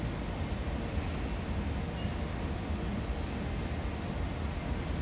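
Steady, loud roar of a glassworks hot shop: gas-fired furnaces and their blowers running.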